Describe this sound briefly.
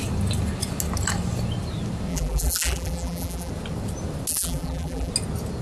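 A knife splitting thin sticks of wood into kindling on a wooden board.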